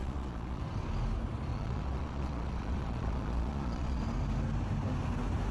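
Steady road traffic noise with a deep low rumble.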